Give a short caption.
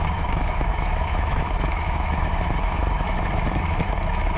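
Small plot combine harvesting soybeans, its engine and threshing machinery running steadily and heard up close from on the machine, with a steady whine among the noise.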